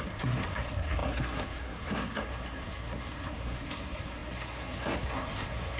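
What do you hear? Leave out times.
Heavy earthmoving machine's diesel engine running steadily, with several sharp clanks and thumps.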